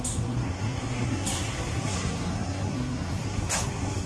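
Steady low hum of salon fans running, with three brief, sharp high hissing sounds from the hairdressing work, about a second or two apart.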